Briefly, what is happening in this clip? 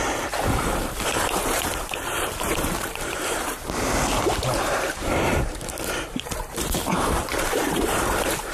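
Creek water splashing and sloshing around a Kawasaki KLR 650 as it is pushed and hauled through the water by hand, in uneven surges, with grunts of effort.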